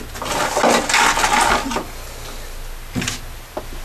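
A sharp knock about a second in, followed by about a second of rustling and a smaller knock near three seconds, typical of handling noise in a range booth.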